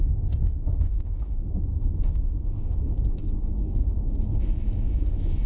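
Car driving, heard from inside the cabin: a steady low rumble of engine and road noise, with scattered small rattles and clicks.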